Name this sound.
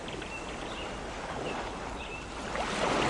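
ocean waves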